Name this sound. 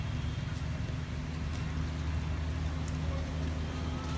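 motor hum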